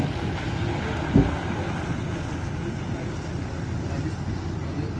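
Wind blowing across a phone microphone as a steady rushing noise, with one brief low thump about one and a half seconds in.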